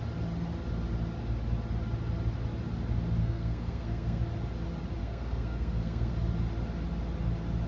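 An engine idling with a steady low hum.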